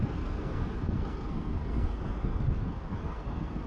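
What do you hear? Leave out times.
Wind buffeting the microphone: a steady, uneven low rumble with a rushing hiss over it.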